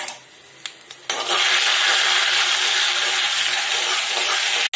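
Cumin seeds and dried red chillies frying in hot ghee in a kadhai for a tempering: a loud sizzle with the cumin spluttering, starting abruptly about a second in and cutting off suddenly near the end.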